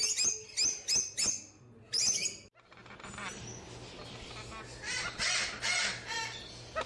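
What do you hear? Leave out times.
Parrots calling.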